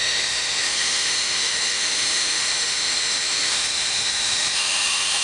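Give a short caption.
Power drill with a small twist bit boring through the sheet-metal motherboard tray of a server case, drilling a hole for a standoff.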